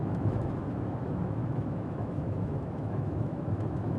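Steady road and engine noise inside the cabin of a Volkswagen Touareg 3.0 TDI, a V6 diesel, driving along at a constant pace.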